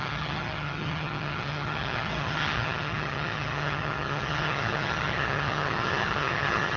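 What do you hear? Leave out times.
Four CFM F108 turbofan engines of a USAF Boeing KC-135 Stratotanker running at taxi power as it rolls onto the runway. It is a steady jet whine over a low rumble, growing slowly louder through the stretch.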